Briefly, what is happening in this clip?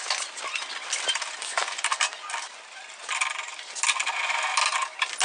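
Hand tools clinking and clicking on a motorcycle engine as a strap-type flywheel holder and puller are fitted to the magneto rotor and worked. Scattered sharp metal clinks with light scraping between.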